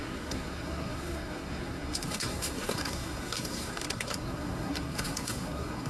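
Paper documents being handled and leafed through: a cluster of crisp rustles and clicks starting about two seconds in, over a steady low vehicle hum.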